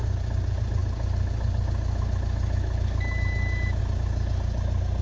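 2015 Peugeot Boxer's diesel engine idling steadily just after firing up, having overcome a no-crank, no-start fault once the emissions and fuel vaporizer circuit was isolated. A short, high dashboard beep sounds about three seconds in.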